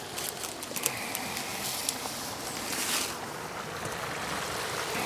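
Julienned carrots frying in hot oil in a cast-iron kazan, with a steady sizzle: this is the zirvak stage of plov. A light knock sounds just at the start.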